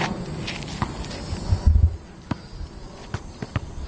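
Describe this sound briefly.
Basketball dribbled on an outdoor asphalt court.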